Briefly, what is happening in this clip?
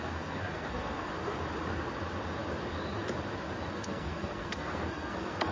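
Steady rush of a forest stream flowing over rocks.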